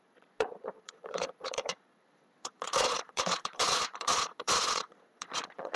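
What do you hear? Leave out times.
Bean Boozled jelly beans rattling and scraping in their box as they are picked through by hand, in loud irregular bursts of clatter close to the microphone.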